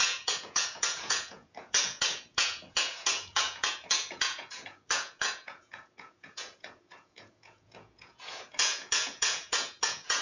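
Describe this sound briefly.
Rapid repeated striking on a concrete stamping mat pressed onto a fresh concrete floor.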